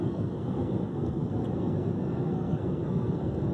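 Steady low rush of cabin noise inside a Boeing 787-8 airliner cruising at high altitude, heard from a window seat beside the engine: even airflow and engine noise with no changes.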